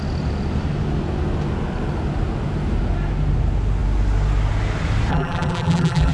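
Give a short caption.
City street traffic: a steady rumble of engines and road noise from passing vehicles.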